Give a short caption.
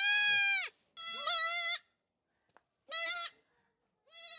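Young goat kid bleating loudly and repeatedly, about a dozen high calls, some short and some drawn out and wavering, while it is held down and castrated.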